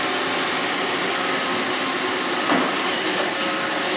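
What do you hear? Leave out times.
iRobot Roomba 650 robot vacuum running steadily, its motor and brushes making a constant noise. A few short knocks break in.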